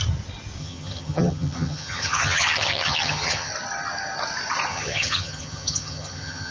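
Canoe paddle strokes: water splashing and trickling off the paddle blade, busiest about two to three seconds in, with a knock about a second in.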